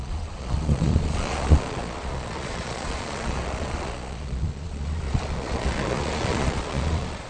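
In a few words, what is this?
wind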